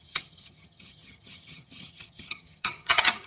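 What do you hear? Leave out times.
Blue cardstock being glued, folded and pressed flat by hand on a hard work surface.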